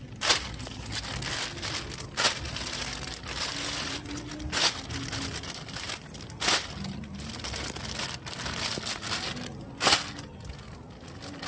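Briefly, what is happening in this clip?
Thin plastic bag crinkling and crackling as it is handled and emptied of water.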